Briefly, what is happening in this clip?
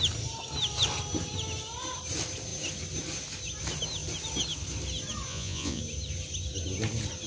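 A flock of chicks peeping continuously, many short high cheeps overlapping, with scattered clicks.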